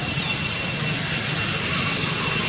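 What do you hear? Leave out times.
Outdoor ambience of insects making a steady high-pitched drone over a low background rumble.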